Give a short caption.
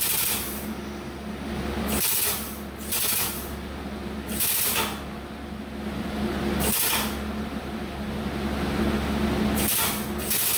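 Air-over-hydraulic bottle jack pump on a 20-ton shop press chattering rapidly.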